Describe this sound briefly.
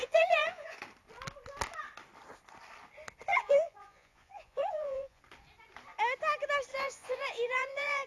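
Children's high-pitched voices calling and chattering in short bursts, not caught as words.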